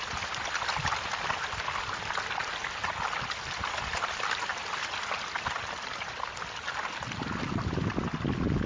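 A dense crowd of small fish splashing and churning at the surface of a pond as they are fed: a steady crackling patter of many small splashes. Near the end a lower rumble rises for a couple of seconds and then drops away.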